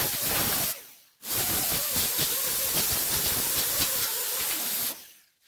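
Pneumatic angle die grinder with a small abrasive disc grinding down welds on sheet-steel body panel: a steady airy hiss that breaks off for half a second about half a second in and stops about four and a half seconds in.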